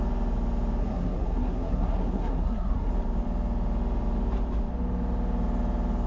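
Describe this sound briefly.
Diesel engine of a small excavator running steadily at an even speed, loud and close.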